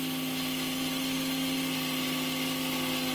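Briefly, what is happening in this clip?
Electric mixer grinder running at full speed, a steady motor whine over a loud whirring hiss, grinding soaked, cooked moong dal with a little water into a smooth paste.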